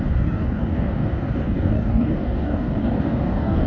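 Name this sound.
background noise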